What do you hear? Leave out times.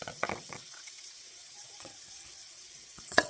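Kitchen work during food preparation.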